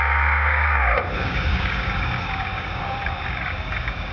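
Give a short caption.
Brushless electric motor and propeller of an RC plane.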